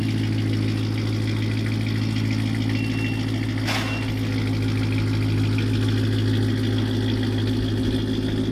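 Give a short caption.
2014 Dodge Challenger R/T's 5.7-litre HEMI V8 starting up and idling steadily through a new Karnage Performance full exhaust.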